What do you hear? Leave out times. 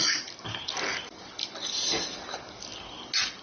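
A fork scraping and clinking against a plate while gathering up noodles, in a string of short, sharp strokes.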